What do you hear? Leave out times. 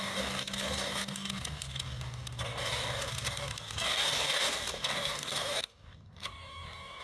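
Small electric RC truck's motor and gear drivetrain whining, heard from a phone mounted on the truck itself, over a constant noisy rush as it drives over dirt.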